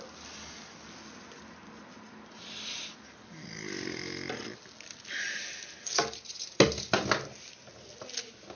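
A short low hum or throat noise about four seconds in, then a cluster of sharp clicks and knocks, the loudest just before seven seconds, from hands handling parts and wires in the opened plastic chassis of a Philips D6350 cassette recorder.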